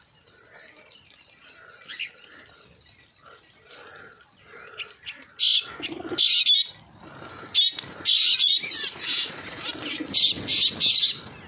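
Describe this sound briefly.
A flock of small wild birds chirping and calling.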